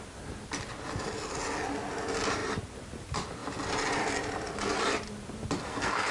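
Knife blade scoring thin cherry veneer along a straightedge, a series of scratchy rubbing strokes as the cut is made in repeated passes, the loudest stroke near the end. A faint steady hum runs underneath.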